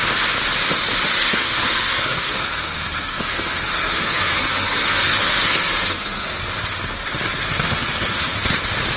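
Boomer 'Majestic' ground fountain firework burning with a steady hiss as it sprays sparks, easing off a little about five and a half seconds in.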